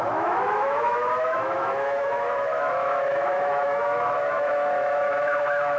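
Outdoor civil defense warning siren winding up from a low pitch to a steady tone over about two seconds, then holding. Near the end a fast-wailing vehicle siren joins, swooping up and down about three times a second.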